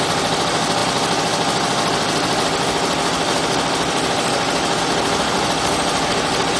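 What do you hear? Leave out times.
Richpeace multi-head computerised embroidery machine with sequin devices stitching: a steady, even mechanical running noise from the heads and sequin feeders.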